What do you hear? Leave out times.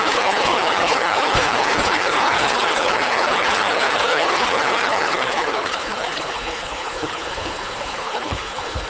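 Steady rush of water spilling and splashing into a pool from its wall spillways.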